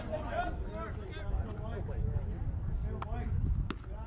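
Voices of players and spectators calling and chattering over a low wind rumble on the microphone; near the end a single sharp crack of a baseball bat striking the pitch.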